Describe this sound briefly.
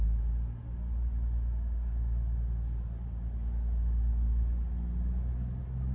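A train's engine running with a steady low rumble.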